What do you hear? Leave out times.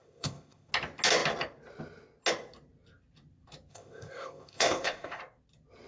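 Irregular clicks, knocks and rattles of hands working the plastic wiring harness and connectors at a washing machine's drive motor.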